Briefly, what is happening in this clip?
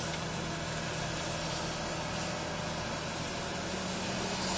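Large diesel engines of a Volvo EC950E excavator and an XCMG XDE150 mining dump truck running steadily while the excavator loads the truck, a constant low drone.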